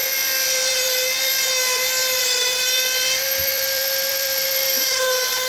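Dremel rotary tool running at high speed through its flex-shaft handpiece, a small bit grinding into wood: a steady high whine with a rasping hiss.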